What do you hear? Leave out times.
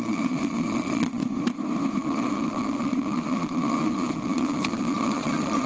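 Steady traffic and road noise from a bicycle ride beside a busy highway, pitched up by being played 80% faster, with a few sharp clicks.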